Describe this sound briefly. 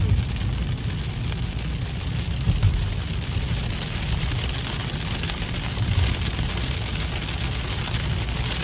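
Heavy rain pelting a car's windshield and roof, heard from inside the cabin over the steady low rumble of the car driving on a wet road.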